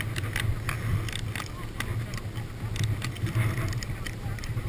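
Irregular crunches and rustles of powder snow, gloves and jacket as a seated snowboarder shifts about, picked up close by a helmet-mounted camera, over a low steady rumble.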